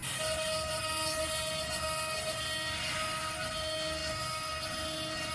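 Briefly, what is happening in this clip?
CNC router spindle running with a steady high whine while its bit cuts a wooden board.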